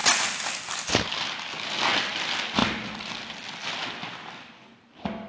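Clear plastic courier bag crinkling and crackling as it is torn and pulled open and a paper-wrapped parcel is slid out, with sharp pops from the plastic and tape. The rustling dies down, and a single knock with a short ring comes near the end.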